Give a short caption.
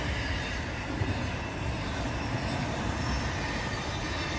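Pacific National container freight train rolling past: a steady rumble of wagon wheels on the rails, with high thin whining tones from the wheels.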